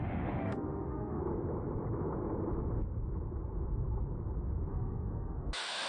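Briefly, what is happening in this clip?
Heavy downpour of rain during a thunderstorm.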